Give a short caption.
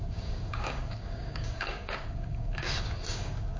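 Handling noises of unboxing: scattered rustles and clicks of packaging and parts being handled.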